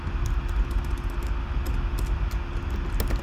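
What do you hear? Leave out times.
Computer keyboard typing: scattered, irregular keystrokes as a file name is typed, over a steady low hum.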